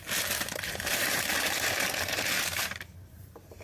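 Wrapping paper crinkling and rustling as a small figurine is unwrapped and handled, dying down about three seconds in.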